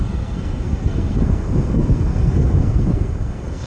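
Wind buffeting the microphone in flight, a gusty low rumble. A few faint steady high tones sound over it for the first second and a half, and the sound drops out briefly just before the end.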